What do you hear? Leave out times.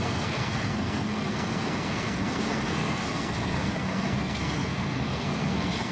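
Union Pacific double-stack intermodal freight cars rolling past, a steady noise of steel wheels on the rails.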